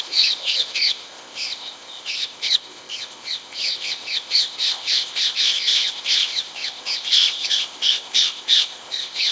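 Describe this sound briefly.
Small birds chirping in quick, high, short notes, many overlapping, in bursts with brief lulls.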